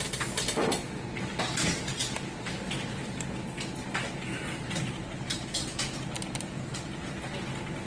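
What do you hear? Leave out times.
Office room tone: a steady low hum from the computers, with scattered small clicks and knocks.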